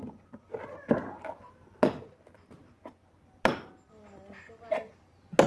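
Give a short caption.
Curved machete chopping into a coconut palm frond stalk resting on a log.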